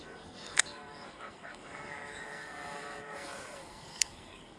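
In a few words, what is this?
cow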